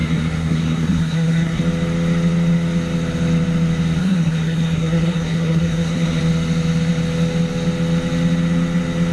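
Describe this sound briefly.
Engine and propeller of an ultralight flying boat in flight: a loud, steady drone.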